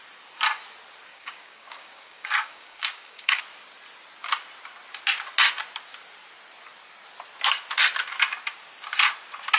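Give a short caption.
Toy buses clicking and knocking against each other and the cardboard box as they are picked up and handled.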